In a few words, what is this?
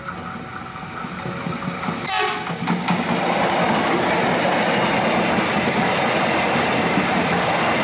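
electric train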